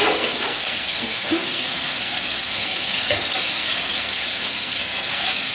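Steady sizzling of food frying on the stove, with a few light clinks of steel kitchenware.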